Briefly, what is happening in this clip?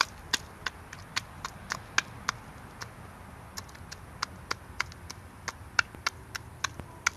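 A hen pecking feed from a hand-held red plastic cup.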